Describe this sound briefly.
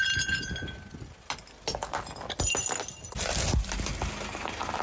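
A car tyre rolling over and crushing a series of objects.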